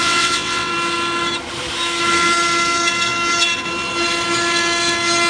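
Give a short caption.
The spindle of a 6090 mini CNC router runs with a steady high whine while its bit carves a wood relief panel, with a rough cutting noise and scattered sharp ticks.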